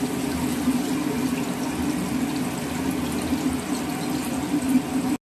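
Potatoes frying in oil in a pan, a steady sizzle. The sound cuts out for a moment about five seconds in.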